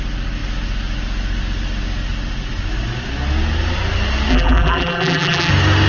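2013 Hyundai Genesis 3.8-litre V6 idling steadily, then revved about halfway through, its pitch rising and holding higher near the end.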